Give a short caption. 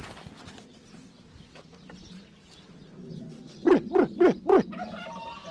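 A man calling sheep shepherd-style.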